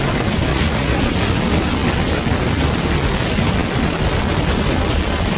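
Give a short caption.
Steady wind rush buffeting the microphone over the running noise of a Yamaha NMAX scooter cruising on the road.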